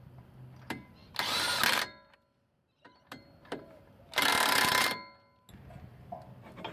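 Cordless impact wrench spinning and hammering wheel-spacer nuts onto the hub studs: two short bursts of about half a second each, some three seconds apart, with small clicks between them. Light metallic knocks follow near the end.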